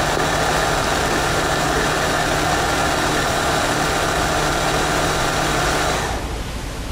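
Hand blender's motor on a chopper-bowl attachment running steadily, heard only faintly, blending milk and banana into a smoothie. It cuts out about six seconds in.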